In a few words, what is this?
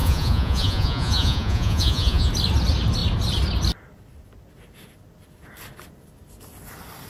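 birds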